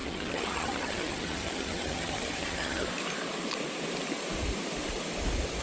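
Small creek's current running, a steady even water hiss.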